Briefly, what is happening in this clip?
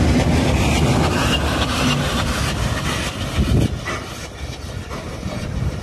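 FS Gr.740 2-8-0 steam locomotive passing close by with steam hissing.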